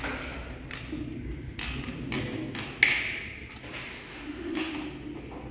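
Mangala stones dropped one by one into the pits of a plastic mangala board: a string of light clicks and taps at an irregular pace, with one louder clack about three seconds in.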